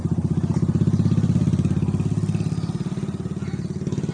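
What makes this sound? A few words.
engine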